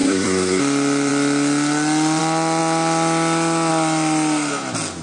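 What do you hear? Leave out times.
Portable fire pump engine running at high revs under load, pumping water to two hose lines: a steady drone that creeps slowly up in pitch.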